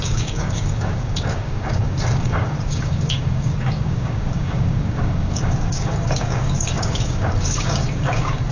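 Water ladled from a plastic scoop over a kitten, splashing and dripping into a plastic basin in a string of small, separate splashes.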